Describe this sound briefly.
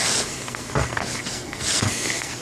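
Irregular rustling, shuffling footsteps and small knocks close to the microphone as a handheld camera moves through the bookstore, over a steady low hum.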